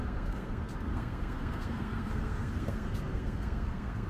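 Steady city street noise: traffic rumbling by.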